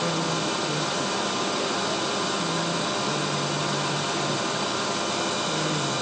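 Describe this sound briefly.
Steady whir of running drive-panel machinery, from a Vacon variable-frequency drive's cooling fans and the motor it is running: a constant hiss with several steady tones, and a low hum that comes and goes.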